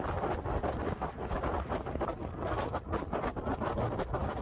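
Wind buffeting the microphone held out of a moving car's window, loud and gusty, over the car's road and engine noise.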